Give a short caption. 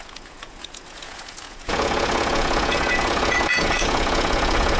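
A vehicle engine runs under load, pulling a chain taut to drag a dead bush out of the ground by its roots.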